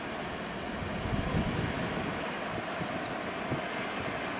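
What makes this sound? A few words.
crane truck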